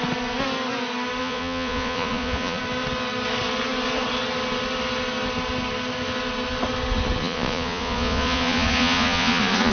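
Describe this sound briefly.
Small folding quadcopter drone hovering low, its propellers giving a steady, many-toned buzzing whine.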